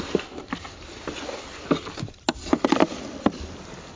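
Soan papdi being worked by hand: wooden sticks pull and fold sticky sugar-syrup strands through warm ghee and flour, giving a string of irregular small wet clicks and ticks.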